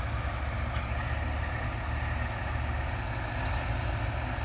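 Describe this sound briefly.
Swaraj tractor's diesel engine running steadily.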